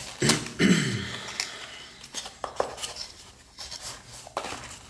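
A small cardboard box being handled and opened by hand: cardboard scraping and rustling, loudest about a second in, then a few short taps and clicks as the flaps are worked and the contents slid out.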